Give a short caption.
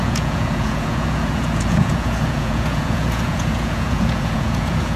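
Steady low rumble, with a few light knocks and clicks as a stainless door trim panel is pushed and worked into place.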